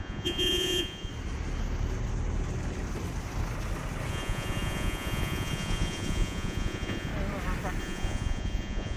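A short car horn toot about half a second in, then steady road traffic and engine noise from slow-moving vehicles close by.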